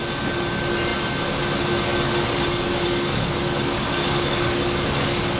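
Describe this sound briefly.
Electric valve actuator's motor and gearbox running steadily with a constant hum, driving the choke valve's disc toward full open on a 20 mA signal.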